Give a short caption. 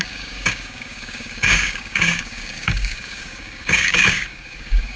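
Enduro dirt bike engine running at low trail speed, its note rising and falling. Frequent sharp knocks, clatter and scrapes come through as brush and rough ground hit the bike.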